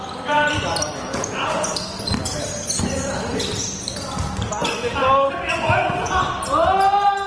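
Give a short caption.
Basketball bouncing on a hardwood gym floor with players' voices calling out, all echoing in a large sports hall.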